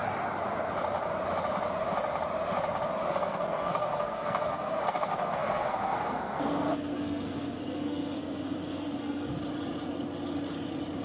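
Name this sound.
train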